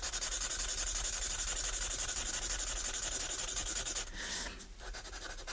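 Sharpie marker rubbing over sketchbook paper in quick back-and-forth strokes as it fills in a solid black area, dying away about four seconds in.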